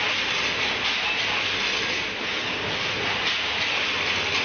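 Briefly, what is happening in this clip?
A 24-head multihead weigher running with dry snack pieces: a steady, dense clatter of the pieces rattling across its vibrating stainless-steel feed pans and buckets.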